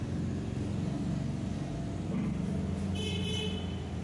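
Motor vehicle engine with a steady low rumble, and a brief horn toot about three seconds in.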